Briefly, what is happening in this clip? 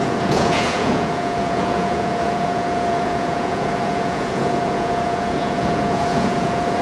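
Factory conveyor-belt machinery running.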